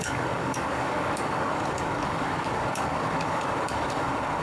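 Rear roof-pillar reading-lamp switch of a 1977 Cadillac Seville clicking as it is pressed over and over, cycling the lamp between its settings. A string of sharp, irregular clicks, about one a second.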